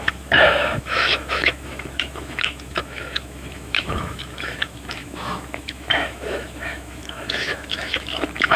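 Close-miked chewing and crunching of raw ginger slices coated in salt and chili, with sharp wet mouth clicks and short breathy hisses between bites.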